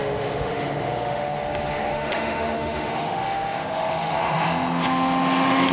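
RC model airplane engine and propeller droning steadily, its pitch sagging slightly. Near the end a second engine tone joins and the sound grows louder.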